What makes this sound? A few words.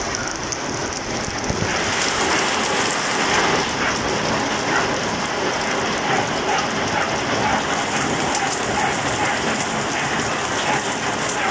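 rain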